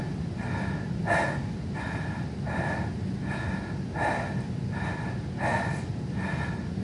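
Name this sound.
breathing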